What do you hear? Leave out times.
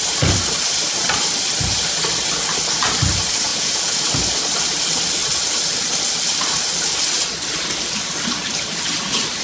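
Knife tapping now and then on a cutting board while fat is trimmed from raw oxtails, a handful of short clicks over a steady hiss.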